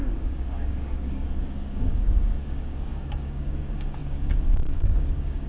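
Low engine and road rumble inside a moving minibus cabin, swelling louder about one and a half seconds in and again about four and a half seconds in, with a steady low engine hum.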